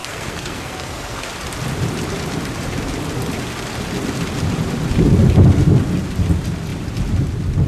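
Steady rain falling, with a low rolling rumble of thunder that builds from about two seconds in, is loudest just past the middle and then eases off.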